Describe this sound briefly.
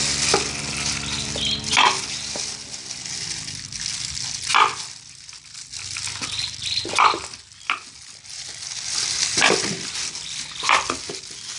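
Kitchen-knife work on a halved papaya: crackly scraping and rustling, broken by about six sharp knocks spread over the first two-thirds, as the blade strikes through the fruit.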